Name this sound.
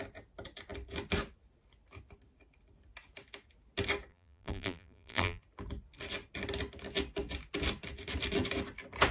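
candy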